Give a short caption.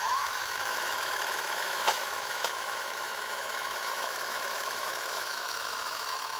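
Battery-powered electric motor in a 1978 toy car track's booster unit running steadily.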